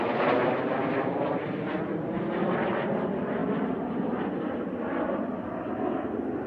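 Jet noise from Canadair NF-5 fighters, each powered by two General Electric J85 turbojets, flying a display overhead. A steady rushing sound that eases slightly toward the end.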